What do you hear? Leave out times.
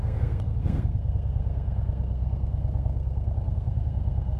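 Harley-Davidson Road Glide's V-twin engine running steadily at low revs while the bike rolls slowly, heard from the rider's seat.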